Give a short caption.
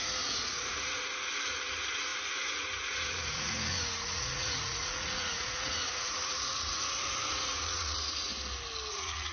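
Electric power tool running steadily with a continuous hiss, its motor pitch wavering slightly.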